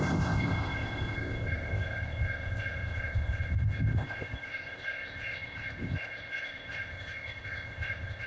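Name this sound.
crossing bell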